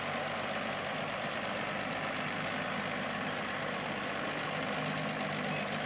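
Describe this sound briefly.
International 856 tractor's engine running steadily under load, pulling a row-crop cultivator.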